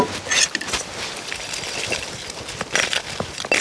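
A few light clicks and knocks of a metal pan and utensil being handled on a wooden table, four sharp ones spread out over the few seconds.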